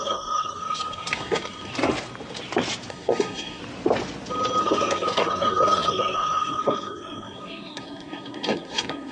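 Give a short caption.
Telephone ringing.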